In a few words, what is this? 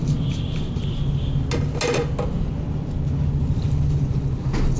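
steel bowl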